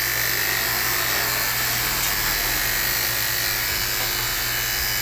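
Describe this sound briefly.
Corded electric dog-grooming clipper running with a steady buzz as its blade cuts through the dog's matted coat. A few light clicks come through it.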